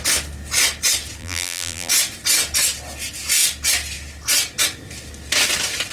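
Rhythmic scrubbing strokes, two to three a second, as a small hand tool cleans old grease out of the bearing bores of a dirt bike's shock linkage. Near the end this gives way to a steadier rustle of paper towel wiping the part.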